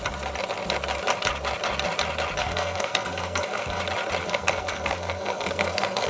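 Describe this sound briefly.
Motor-driven aluminium meat grinder running steadily with a dense rapid ticking, crushing a hard-candy lollipop into fragments.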